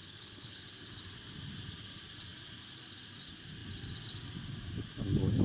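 Eurasian tree sparrow flock chatter played as a lure call from a bird-trapping loudspeaker: dense, continuous high chirping. A low rumble rises about four and a half seconds in.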